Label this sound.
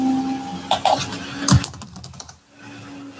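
computer keyboard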